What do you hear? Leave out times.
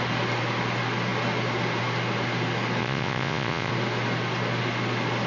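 Steady whirring of a motor-driven fan or blower.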